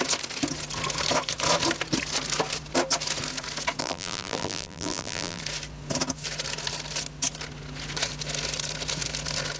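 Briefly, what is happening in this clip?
Small aluminium parts clinking and clattering as they are handled.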